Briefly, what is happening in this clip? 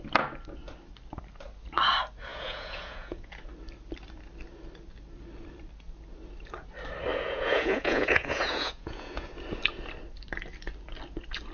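Close-miked eating of roasted beef bone marrow: biting and chewing with many short wet mouth clicks, and a few louder, longer noisy sounds scattered through.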